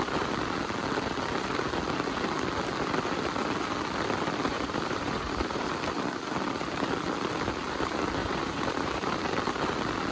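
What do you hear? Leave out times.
Heavy rain falling, steady and even throughout.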